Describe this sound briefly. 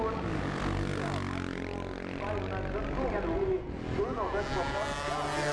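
Classic 500 cc racing motorcycles passing at speed one after another, the engine note swooping in pitch as each goes by, several times over.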